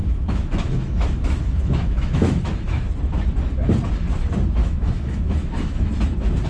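Narrow-gauge railroad passenger coach rolling along the track, heard from inside the car: a steady low rumble with frequent clicks and rattles from the wheels and the car's fittings.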